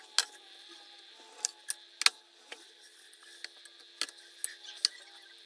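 Scattered light clicks and knocks, about a dozen, of food and utensils being handled and set down on a wooden cutting board, among them a glass citrus juicer. Two knocks stand out, one just after the start and one about two seconds in, over a faint steady hum.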